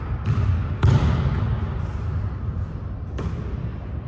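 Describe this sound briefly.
A basketball bouncing on an indoor court at an uneven pace, with the echo of a large gym.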